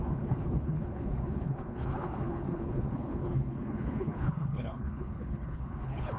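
Steady road and engine rumble inside the cabin of a moving car.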